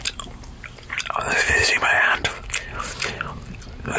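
Close-miked gum chewing: wet mouth clicks and smacks several times a second, with a breathy whisper lasting about a second starting a little over a second in.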